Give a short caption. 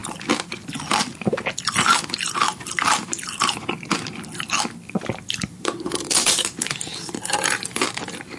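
Close-miked crunching and chewing of strawberry tanghulu: the hard candied-sugar shell cracks and shatters between the teeth, and the fruit underneath is chewed. The crunches come in rapid, irregular clusters throughout.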